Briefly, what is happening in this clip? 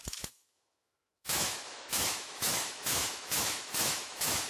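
Mossberg 930 semi-automatic 12-gauge shotgun firing buckshot.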